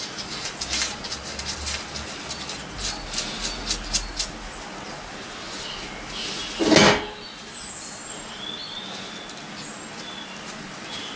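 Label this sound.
hand tool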